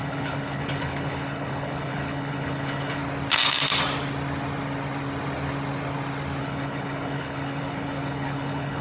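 One short tack weld, about half a second of loud crackling arc from a MIG welder fusing a sheet-metal patch panel into a truck door skin, about three and a half seconds in. A steady machine hum runs underneath.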